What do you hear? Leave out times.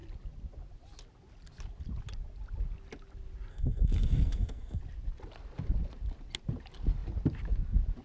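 Wind buffeting the microphone aboard a small fishing boat, a low rumble that gusts up and dies down, with scattered sharp knocks and clicks.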